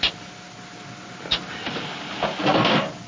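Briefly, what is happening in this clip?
Single sharp clicks of switches and controls on a submarine radio transmitter as it is switched on.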